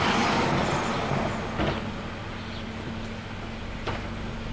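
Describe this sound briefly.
Rear-loader garbage truck's diesel engine running steadily at idle.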